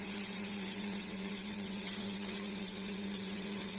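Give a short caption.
Electric masala pulverizer (herb grinding mill) running steadily with a constant hum and hiss, its hopper loaded with dried herb pieces.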